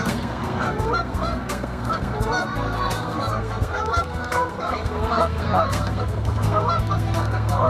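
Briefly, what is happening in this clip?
A flock of waterfowl calling and honking without a break, many short calls overlapping.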